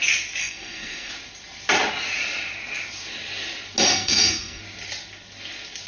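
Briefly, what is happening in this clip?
An egg knocked against the rim of a metal mixing bowl.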